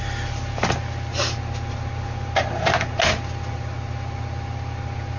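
DeWalt FlexVolt 54 V battery slid onto its plastic fast charger: a few light knocks, then a sharp latch click a little over two and a half seconds in as it seats. A steady low hum runs underneath.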